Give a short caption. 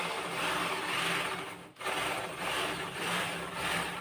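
Corded electric drill spinning a hole saw through a plywood door face, boring the hole for a doorknob.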